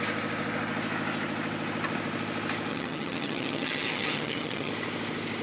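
Engine of a drum concrete mixer running steadily at a constant speed, with a brief rushing, scraping noise about three and a half seconds in.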